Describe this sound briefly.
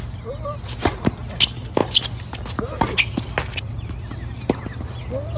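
Tennis ball bouncing on a hard court and being struck with rackets: a string of sharp separate pops and thuds.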